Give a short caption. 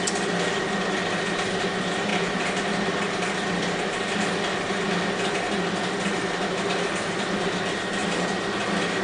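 A conveyor running steadily: an even machine hum with a light rattling clatter and a thin high whine held throughout.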